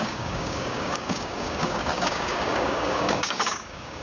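Camping gear being handled and set into a wooden handcart: a run of knocks and clatter, busiest just before it stops short about three and a half seconds in.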